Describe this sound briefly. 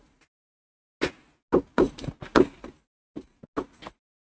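Marker writing on a whiteboard: a string of short taps and scrapes as each letter is stroked on.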